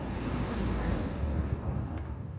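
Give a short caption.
A car passing by on the road.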